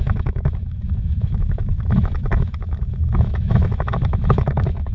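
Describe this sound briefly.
Vehicle driving fast over a rough dirt road, heard from inside the cabin: a loud, steady low rumble from the tyres and running gear, with frequent irregular knocks and rattles as it jolts over the bumps.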